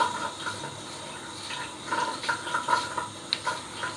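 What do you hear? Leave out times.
Three-blade razor scraping faintly through long hair on a gelled scalp in short strokes.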